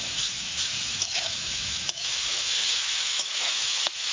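A steel spatula stirring and scraping grated coconut and date-palm jaggery in a steel wok, cooking a coconut filling. A steady hiss runs underneath, and a few sharp scrapes of metal on metal stand out.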